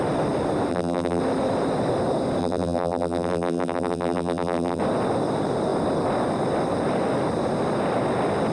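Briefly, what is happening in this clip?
Steady rush of airflow and propeller noise from a small homemade electric RC airplane in flight, as picked up by its onboard camera's microphone, with a faint motor hum under it.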